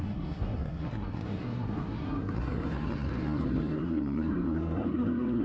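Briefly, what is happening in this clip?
Motocross bike engine heard from a GoPro on the bike or rider, running hard with the revs rising and falling again and again.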